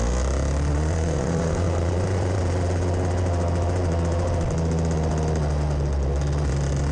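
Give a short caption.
Onboard sound of a kart's TM K9B 125cc two-stroke engine.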